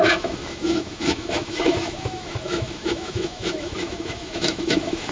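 Knife cutting through a pumpkin's rind and flesh, faint irregular scraping and clicking cuts, with one sharper click a little under half a second in.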